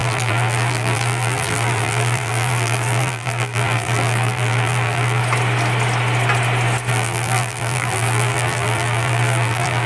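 Chorizo slices sizzling and crackling in hot oil in a frying pan, over a steady low hum. A spatula moves the pieces around now and then.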